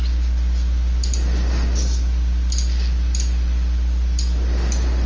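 Several short, sharp computer mouse clicks, scattered unevenly, some in quick pairs, over a steady low electrical hum.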